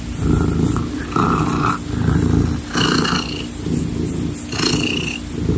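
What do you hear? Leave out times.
Domestic cat purring softly while being scratched on the face and chin.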